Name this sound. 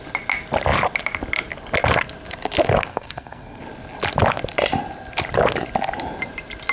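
gulping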